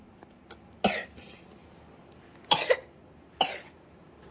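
A person coughing: three short coughs, the middle one a quick double cough.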